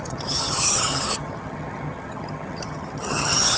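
Steel blade of a thin, very hard (about 67 Rockwell) CPM 10V hunting knife stroked across a wet sharpening stone: two scraping strokes about a second long each, one near the start and one near the end, knocking off the shoulder of the edge bevel.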